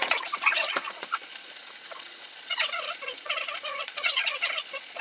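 Potato strips frying in deep-fryer oil at about 325°F, the oil bubbling and crackling hard as water boils out of the still-wet potatoes during the first fry. The crackling comes in two busier bouts with a steady hiss between.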